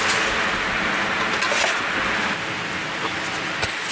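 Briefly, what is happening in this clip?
Shovel blade scraping into damp sand and the sand dropping into a metal bucket, three scoops.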